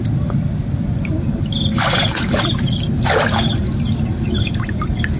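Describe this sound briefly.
Pond water dripping and sloshing as a wet cast net is gathered by hand.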